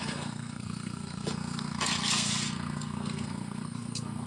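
A steady low motor hum, with a few light clinks and a short scrape of spoons against small ceramic bowls of salt and pepper about two seconds in.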